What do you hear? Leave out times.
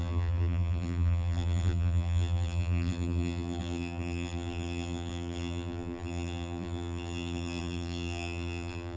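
Diesel railcar of the Kanto Railway Joso Line running with a heavy low rumble.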